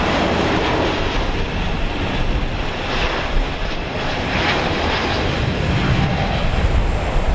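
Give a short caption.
Airbus A350-900's twin Rolls-Royce Trent XWB-84 turbofans at takeoff thrust as the jet lifts off and climbs away: a loud, steady jet engine noise with a deep rumble underneath.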